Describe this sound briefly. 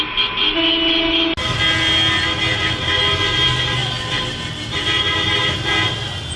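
A convoy of taxis sounding their car horns, many horns overlapping in long held tones almost without a break, with traffic noise beneath.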